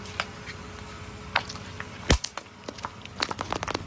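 Something crunchy cracking and snapping as a car's tyre crushes it: a string of sharp, irregular cracks, the loudest about two seconds in, over the steady low hum of the car.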